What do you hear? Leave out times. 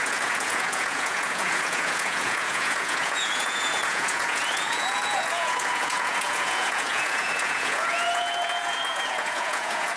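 Large concert audience applauding in a dense, steady patter of clapping.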